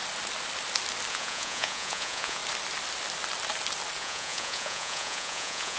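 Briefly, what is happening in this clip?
Steady rain falling: an even hiss laced with many sharp individual drop impacts, keeping the same level throughout.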